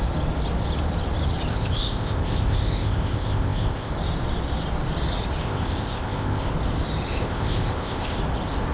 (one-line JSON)
{"title": "Rue Jean Fleuret, Bordeaux, France - The brutalist showpiece 02", "date": "2022-02-12 09:15:00", "description": "Mériadeck is the “post-apocalyptic” concrete district of Bordeaux.\nIt was built in the 1960’s, wiping out a former working-class neighborhood that had become unhealthy.\nIt is part of the major urban renewal programs carried out after the Second World War in France that embraced the concept of urban planning on raised concrete slabs from the 1950s", "latitude": "44.84", "longitude": "-0.58", "altitude": "18", "timezone": "Europe/Paris"}